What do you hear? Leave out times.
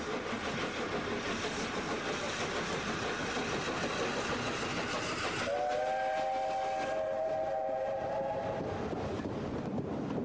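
Three-cylinder BR Pacific No. 71000 Duke of Gloucester working a train at speed.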